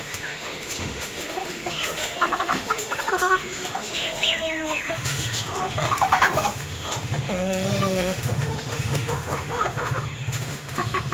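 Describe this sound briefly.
White Leghorn chickens clucking softly on and off while feeding.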